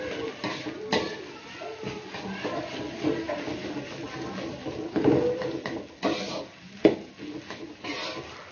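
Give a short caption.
Nasi goreng being stir-fried in a metal wok: a metal spatula scrapes and clacks against the wok again and again, irregularly, over a steady sizzle.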